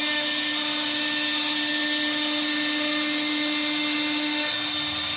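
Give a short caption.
Air-cooled spindle of a CNC router running with a steady whine while its bit cuts grooves in a fibreboard sheet.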